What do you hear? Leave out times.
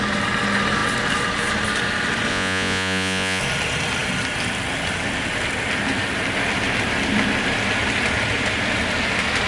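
Model freight train of refrigerator cars rolling past on the layout's track: a steady rushing hiss of small wheels on rails.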